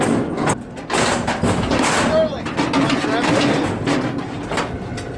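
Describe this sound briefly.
Steel gates and panels of a hydraulic bison squeeze chute and its alleyway clanking and sliding, with repeated sharp knocks, over indistinct voices of the handling crew.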